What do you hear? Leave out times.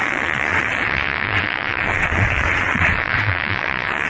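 Audience applauding.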